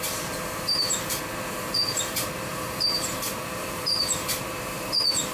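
Laser stencil cutter at work, cutting a stencil: a steady hum under a regular cycle, about once a second, of a sharp click followed by two short high chirps.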